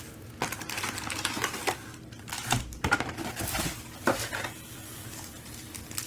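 Trading-card packs and their cardboard box being handled: scattered light clicks and rustles as packs are pulled out and set down. A card pack's wrapper starts crinkling near the end as it is opened.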